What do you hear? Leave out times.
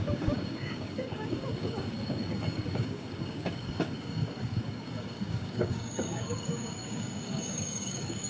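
A Rhaetian Railway Bernina line train rolling slowly, its steel wheels squealing on tight curves, with scattered clacks from the rails.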